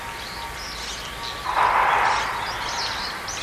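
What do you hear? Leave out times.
Small birds chirping in quick, repeated short calls over a steady distant hum and rumble.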